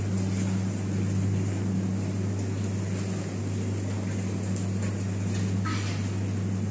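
Jacuzzi tub's jet pump running with a steady low hum, water bubbling and churning through the jets.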